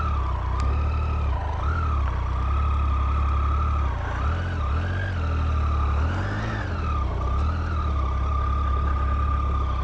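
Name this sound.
motorcycle engine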